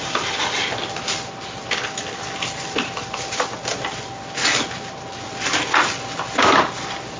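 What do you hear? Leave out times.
Scattered knocks and clicks of household objects being handled.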